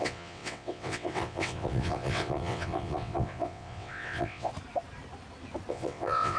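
Black Heyrati rooster giving a quick run of short clucks mixed with sharp clicks, then near the end a louder, long drawn-out call that falls in pitch as it fades.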